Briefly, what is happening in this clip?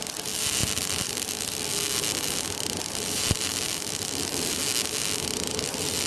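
Wire-fed welding arc of an automatic orbital pipe-welding carriage running a girth weld on a large-diameter steel pipe: a steady hiss with spatter, over a faint steady hum.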